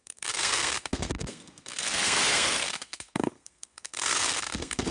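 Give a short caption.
A 136-shot firework compact (cake) firing.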